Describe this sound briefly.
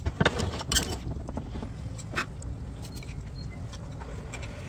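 Scattered light metallic clicks and clinks of hand tools working on the surface grinder's metal parts, over a low steady hum.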